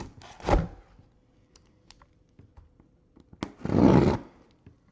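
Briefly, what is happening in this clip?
Cardboard shipping case being cut open: a run of taps and scrapes on the cardboard.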